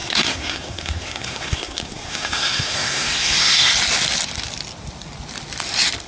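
Dry buckwheat groats poured from a crinkling plastic zip-top bag into a mess-kit pot of boiling broth. The bag crackles first, then the grains run in with a hiss that swells and fades over about two seconds, and the bag crackles again near the end.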